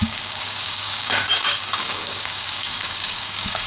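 Sliced Chinese sausage sizzling in hot oil in a non-stick frying pan, with a few sharp clicks on the pan about one and a half seconds in.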